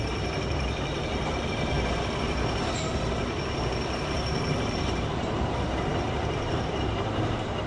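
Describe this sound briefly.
Belt-driven metal lathe turning a steel sprocket blank, the cutting tool giving a steady high-pitched squeal over the machine's running noise.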